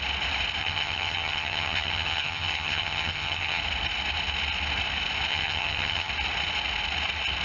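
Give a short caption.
Loud, steady wind noise on a camera mounted outside a high-wing light aircraft in flight, over the constant drone of the plane's engine and propeller.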